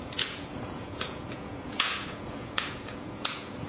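The plastic screen bezel of an Acer Aspire One laptop snapping onto the display lid clip by clip as it is pressed around the edge: five sharp clicks about a second apart, the one about two seconds in the loudest.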